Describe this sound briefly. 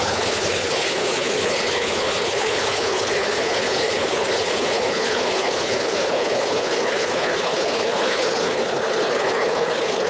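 GP38 diesel locomotives' air horn blowing a short blast.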